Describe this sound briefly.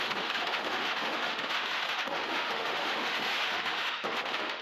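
Fireworks grand finale.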